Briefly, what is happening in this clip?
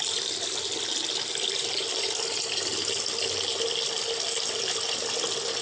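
Water running steadily.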